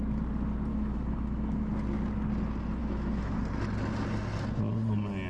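Severe thunderstorm wind and heavy rain: a loud, steady rush that swells in the upper range about three and a half seconds in, heard from indoors behind rain-streaked glass, over a low steady hum.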